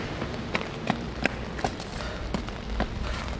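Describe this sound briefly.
Steady rain on wet pavement, with scattered sharp ticks.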